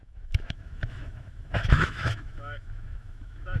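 Wind rumbling on an action camera's microphone, with a few sharp knocks in the first second and a loud rustling scrape about two seconds in from the camera being handled. A few spoken words come near the end.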